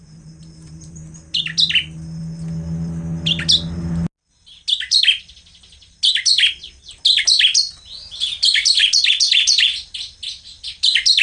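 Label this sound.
prinia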